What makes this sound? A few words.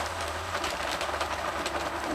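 blender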